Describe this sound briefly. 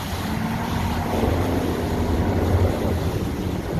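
Outboard motor running steadily as a speedboat planes through choppy water.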